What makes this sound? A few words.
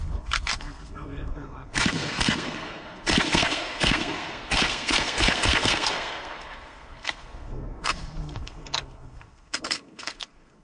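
rifle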